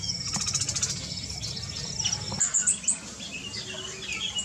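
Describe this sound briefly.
Small aviary birds chirping and twittering.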